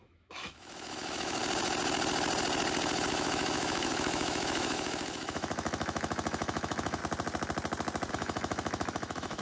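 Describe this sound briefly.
M249 SAW light machine gun (5.56 mm) firing long, sustained automatic bursts, a dense rapid stream of shots.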